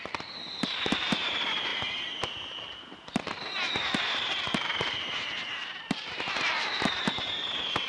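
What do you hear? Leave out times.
Aerial fireworks display: sharp bangs and crackle from shells bursting.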